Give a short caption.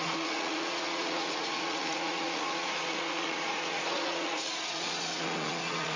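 Firewood processor running: a steady machine hum with a low drone that cuts out and comes back several times.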